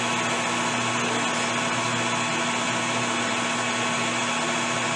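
Metal lathe running at steady speed with its four-jaw chuck spinning: an even motor and gearbox hum with a steady low tone.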